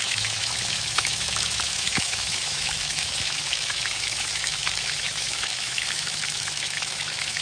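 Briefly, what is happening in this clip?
Breaded fish deep-frying in hot oil in a cast-iron skillet.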